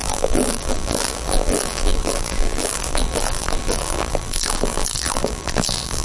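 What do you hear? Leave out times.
Close-miked crunching of a thin black sesame crisp being bitten and chewed, a dense run of sharp crisp cracks throughout, with louder bites now and then.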